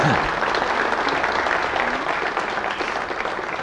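Audience applauding, a dense steady clapping that eases off slightly near the end.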